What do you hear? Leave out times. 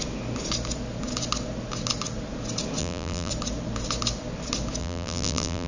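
A lit candle in a small metal tin crackling close up: a quick, irregular run of small sharp pops that goes on steadily.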